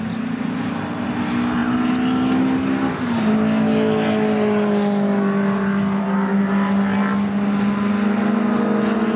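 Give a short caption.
Historic race cars, among them a Ford Falcon and a Porsche 356, pass at racing speed one after another. Their engine notes overlap and slide up and down in pitch as each goes by.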